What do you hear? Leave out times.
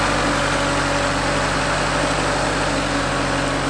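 Kubota L4060 compact tractor's diesel engine idling just after starting.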